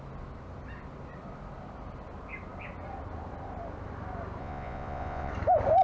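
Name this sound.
dove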